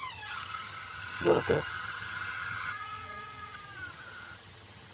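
A door creaking open: a high squeak that slides downward, holds steady for a few seconds, then drops lower and fades out.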